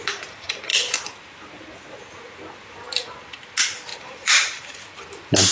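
Scattered sharp plastic clicks and taps from a small plastic remote control being handled and turned over in the hands, the loudest near the end.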